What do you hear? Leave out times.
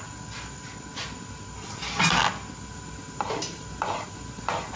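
Kitchen knife chopping boiled egg whites on a plastic cutting board.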